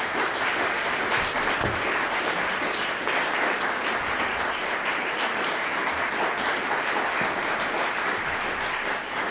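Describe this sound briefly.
Audience applauding.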